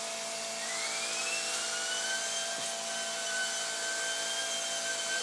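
Red upright vacuum cleaner running steadily, its hose and extension wand working over upholstered seat cushions. A whine in its sound rises in pitch about a second in, then holds steady.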